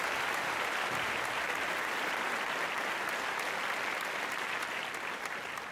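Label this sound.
applause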